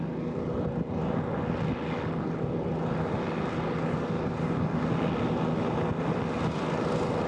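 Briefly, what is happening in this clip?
Hovercraft engine and caged air propeller running steadily with a deep hum and propeller rush, growing louder as the craft comes closer.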